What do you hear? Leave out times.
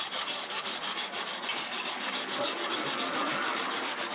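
Wire wool scrubbing old shellac off a wooden clock case in continuous rubbing strokes, with a few short pauses.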